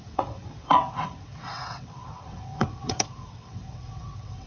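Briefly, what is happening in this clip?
Handling noise from a phone's microphone rubbing against a cotton T-shirt and skin, with several sharp knocks as the phone is bumped.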